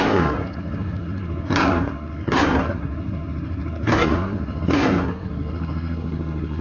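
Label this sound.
motorcycle engine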